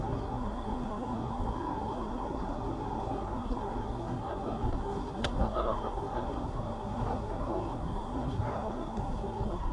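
Road and engine noise inside a moving car's cabin: a steady low rumble, with one sharp click about five seconds in.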